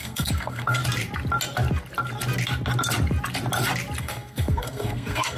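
Wooden pestle pounding shredded carrot salad in a mortar, about two to three strokes a second, while a spoon scrapes and turns the mix against the bowl.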